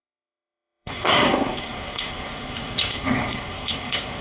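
Clicks and clacks of a plastic-and-metal L14-30 twist-lock plug being taken apart by hand. After about a second of silence, a sharp click with a short ring comes first and is the loudest, then several lighter ticks as the parts are worked loose.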